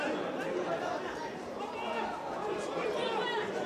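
Several voices talking and calling over one another, with no other clear sound.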